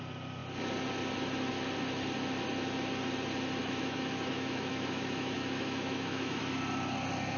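Generac-built Honeywell standby generator's propane-fuelled engine running at a steady speed. About half a second in it becomes louder and brighter, and it then holds steady.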